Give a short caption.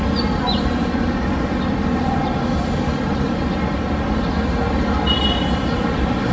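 Steady distant city traffic rumble.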